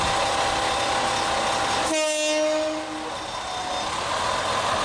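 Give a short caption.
Moka Railway Moka 14 diesel railcar idling with a steady engine rumble.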